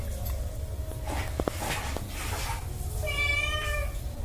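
A domestic cat meows once, a single held meow of under a second about three seconds in: a hungry cat begging for food.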